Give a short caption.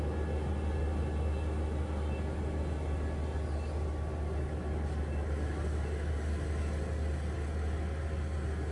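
Combine harvester's diesel engine running steadily with a deep drone.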